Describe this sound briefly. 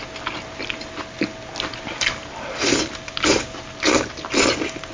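Close-miked chewing of mouthfuls of kimchi and grilled pork belly.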